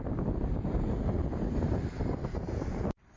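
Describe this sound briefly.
Loud rushing wind and road noise from a moving car.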